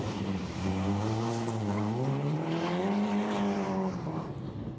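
Peugeot 106 rally car's engine revving hard as it drives the course: the engine note climbs about two seconds in, holds high, and drops away about four seconds in.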